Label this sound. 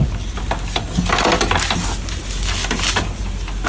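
motorcycle kick-start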